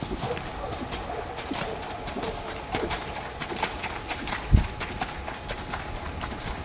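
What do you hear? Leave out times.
Hoofbeats of a ridden horse on the wet sand footing of a riding arena: a steady run of light, regular hoof strikes heard at a distance.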